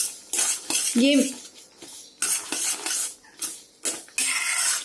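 Wooden spatula stirring thickening strawberry jam in a stainless steel pan, scraping over the metal in irregular strokes, with a few sharp knocks against the pan in the second half.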